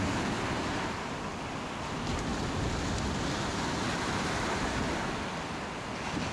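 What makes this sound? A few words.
sea waves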